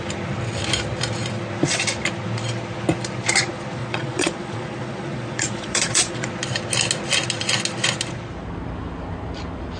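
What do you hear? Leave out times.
Steel combination spanner clicking and clinking against a nut as it tightens the bolt on a trolley jack's wheel bracket.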